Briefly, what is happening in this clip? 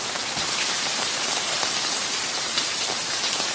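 Heavy rain falling on corrugated metal roofing and sheeting, with water pouring off the roof edge.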